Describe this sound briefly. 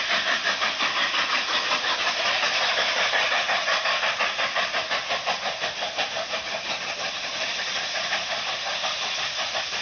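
Narrow-gauge passenger coaches rolling past, wheels clicking over the rail joints.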